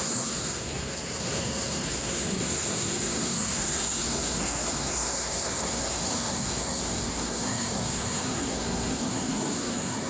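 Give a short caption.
Cook's MP-32 thin-kerf bandsaw sawmill running, its engine humming steadily as it drives the band blade through cedar cants.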